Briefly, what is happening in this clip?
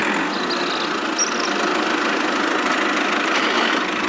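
An engine running steadily at an even pace, with no revving or stopping.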